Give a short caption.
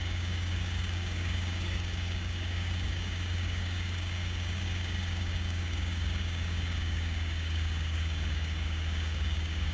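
Cessna 150E in flight, its four-cylinder Continental O-200 engine and propeller droning steadily, with wind rushing over the camera mounted outside on the landing gear.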